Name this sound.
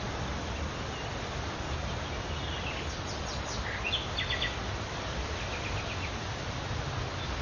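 wind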